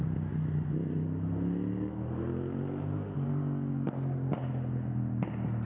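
An engine running steadily, its pitch rising slowly for a couple of seconds, with a few sharp clicks near the end.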